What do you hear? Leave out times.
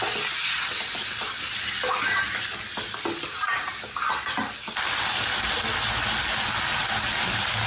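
Chicken pieces frying in oil in a stainless steel kadai, stirred with a steel spatula that scrapes and taps against the pan in many short strokes.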